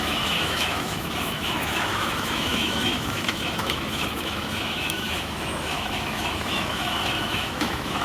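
Steady city background noise outdoors, mainly a low, even hum of distant traffic, with no distinct event standing out.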